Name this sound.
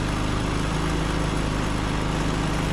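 generator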